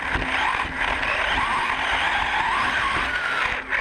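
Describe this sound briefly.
Castle 3800KV brushless motor and geartrain of a Hyper 10SC 4x4 RC short-course truck whining, heard on board, with a pitch that keeps rising and falling with throttle. Tyres and chassis rumble over dirt.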